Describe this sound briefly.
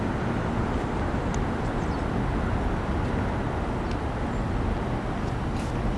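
Steady low rumble of distant city traffic.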